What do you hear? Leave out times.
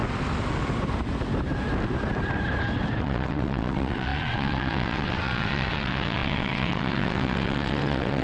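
Stock car engines running hard at racing speed, heard on board, with other cars close alongside. The sound is steady.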